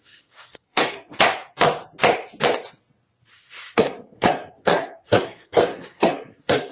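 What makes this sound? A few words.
mallet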